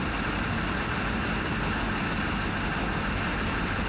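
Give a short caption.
Steady idling rumble and hum of trains standing at a station platform, a diesel rail motor and an electric train among them, with faint steady high tones over a constant low rumble.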